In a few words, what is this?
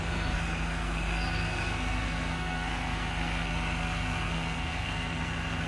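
truck engine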